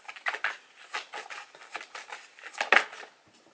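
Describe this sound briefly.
A deck of tarot cards shuffled by hand.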